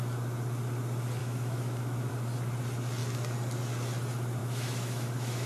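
A steady low hum with faint background noise, unchanging throughout.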